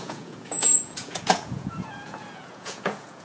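A door clicks open at the start, followed by a few soft knocks and a faint, brief high-pitched squeak about one and a half seconds in.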